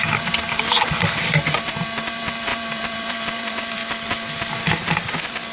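Footsteps and gear crunching on loose stones and dry scrub: a few short, sharp crunches and clicks, loudest about one and a half seconds in, with a few more near the end. A steady electrical hum from the camera runs underneath.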